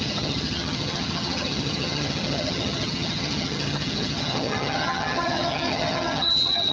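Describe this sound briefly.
An engine runs steadily close by with a fast, even pulse, under the voices and shouts of a crowd.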